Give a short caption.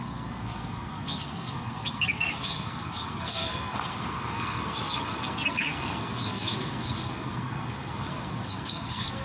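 Birds chirping.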